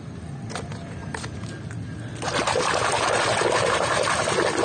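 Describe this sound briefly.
Muddy water splashing and sloshing as a hand swishes and scrubs a small plastic toy forklift through it to wash off the mud.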